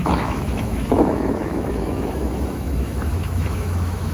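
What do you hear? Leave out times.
Bellagio fountain water jets spraying, a steady low rumble and hiss.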